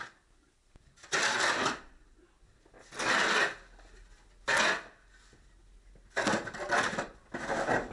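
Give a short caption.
Snow being crunched and scraped.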